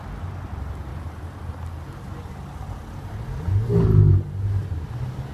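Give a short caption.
Ferrari 488 twin-turbo V8 engines running at low speed in slow town traffic, a steady low rumble.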